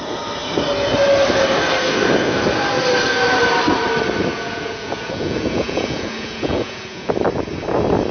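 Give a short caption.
ČD class 471 CityElefant double-deck electric multiple unit passing close by: the whine of its traction drive falls in pitch as it goes by, over the rumble of wheels on the rails.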